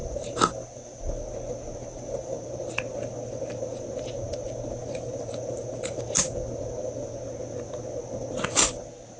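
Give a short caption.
Small plastic gel tubes and their caps handled by hand.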